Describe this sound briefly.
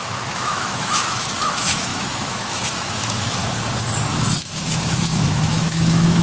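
Woodland birds calling in short notes, with scattered sharp clicks.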